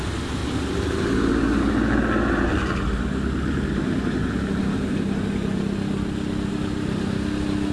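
A vehicle engine running, with steady low pitched lines, getting louder for a moment about one and a half seconds in.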